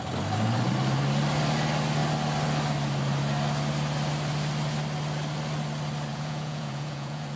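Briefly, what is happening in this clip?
Cessna 150's Continental O-200 four-cylinder engine running, heard inside the cockpit while taxiing.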